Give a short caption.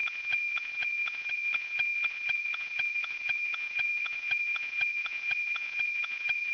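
NOAA 19 weather satellite's APT image signal received on a software-defined radio.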